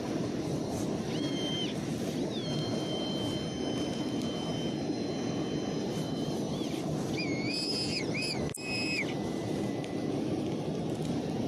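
C-Scope Metadec 2 metal detector giving target tones as it is passed over a dug hole: a short rising beep about a second in, a long steady high tone for about four seconds, then a wavering tone near the end, signalling metal in the soil. A sharp click comes with the wavering tone, over a steady low background rumble.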